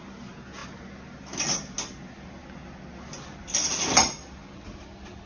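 A door being opened and closed: two short noisy sounds about two seconds apart, the second louder and longer, over a steady low hum.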